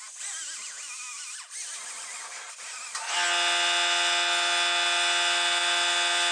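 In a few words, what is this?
rotary tool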